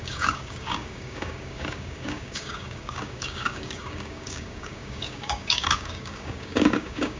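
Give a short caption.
Clear ice cubes bitten and chewed, many sharp, irregular crunches of ice breaking between the teeth.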